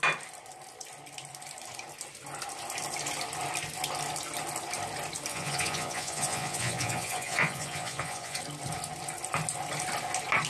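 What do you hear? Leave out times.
Stone pestle (ulekan) grinding and crushing tomatoes, chilies and shallots in a stone mortar (cobek): a steady wet scraping and rubbing.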